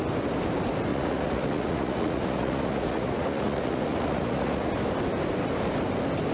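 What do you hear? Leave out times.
High-performance powerboat running at speed, heard from on board. Its engines, the rushing wind and the hull through the water blend into one steady, loud rush with no let-up.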